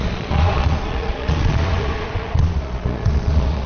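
Basketballs dribbled on a wooden gym floor: repeated low bouncing thuds, about two a second, with a few sharp higher clicks between them.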